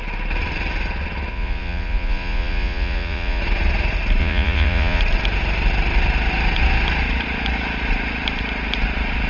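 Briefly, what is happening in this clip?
Go-kart running hard around an indoor track, its pitch rising and falling with the throttle through the corners, over a heavy low rumble.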